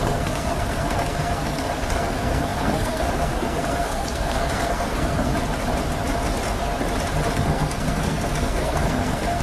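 Steady rain pattering on a window, with faint drop ticks, over the low rumble and steady hum of a rail carriage in motion.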